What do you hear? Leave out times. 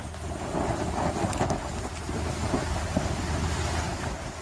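Strong storm wind buffeting the microphone, over rough sea with waves washing against the quay.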